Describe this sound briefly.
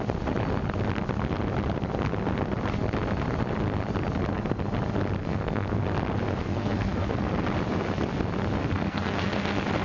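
Quadcopter drone's motors and propellers buzzing steadily, picked up by its onboard camera, with wind rushing over the microphone.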